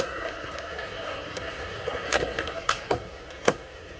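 Plastic screw cap being twisted off a five-quart Mobil 1 motor oil jug: a handful of sharp plastic clicks and crackles over a faint steady hum.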